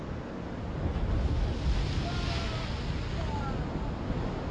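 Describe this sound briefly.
Sea waves breaking and washing over a rock breakwater.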